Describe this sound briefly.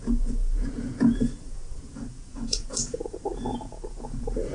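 Wing Sung 698 fountain pen with a fine gold nib writing on paper, picked up close to the page: faint scratchy nib strokes with varying pressure to bring out line variation.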